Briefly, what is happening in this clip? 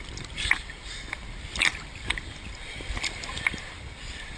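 Small sea waves washing over a camera at the waterline.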